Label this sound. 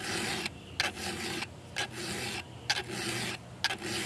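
chainsaw file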